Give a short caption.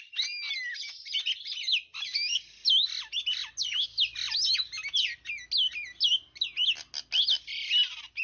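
A Javan pied starling and a common myna calling in a fast, loud mix of squawks, chattering and repeated rising-and-falling whistles.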